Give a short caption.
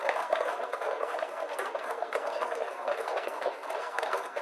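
A metal utensil beating egg into a thick chocolate pudding batter in a glass bowl: rapid, continuous scraping and clicking against the glass.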